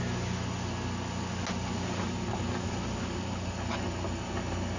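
Loudspeaker of a 1941 Rauland tube PA amplifier giving a low steady hum with a handful of sharp, irregular crackles and pops, the loudest about one and a half seconds in. The noise appears with the 6F6 output stage at its rated plate voltage, which the owner puts down to arcing or insulation breakdown in the interstage transformer.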